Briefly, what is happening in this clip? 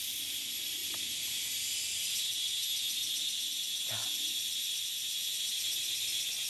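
A steady, high-pitched drone from a chorus of forest insects fills the air.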